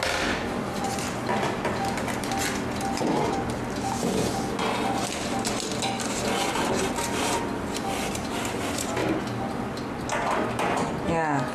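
Repeated metal knocks and clatters as an aluminium tube cake pan is set onto the tray of an electric countertop oven and the oven's glass door is shut.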